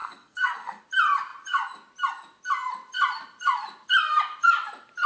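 Bernese Mountain Dog puppy whining over and over, about two short cries a second, each falling in pitch. It is the anxious crying of a puppy afraid to go down the stairs.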